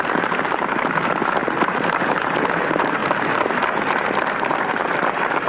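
A large crowd applauding, with steady, dense clapping.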